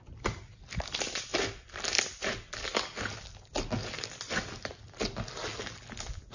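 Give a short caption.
Hands squeezing, folding and stretching thick yellow slime with small beads mixed in, making irregular runs of crackles and squishes.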